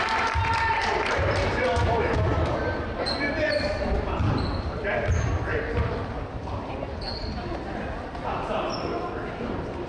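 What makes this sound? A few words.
basketball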